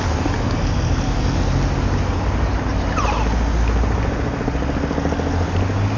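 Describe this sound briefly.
A steady low engine drone whose pitch shifts slowly up and down, over a constant noisy haze.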